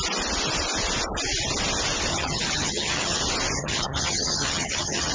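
Steady hiss, like static, with no distinct event.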